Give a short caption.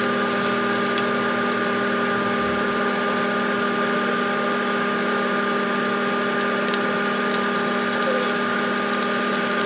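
Steak sizzling and spitting in hot oil in a frying pan.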